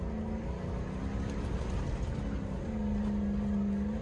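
4x4 engine under load climbing a sandy off-road track, heard from inside the cabin, its pitch rising and falling a few times as the throttle changes. Rumble and jolting from the rough ground run underneath.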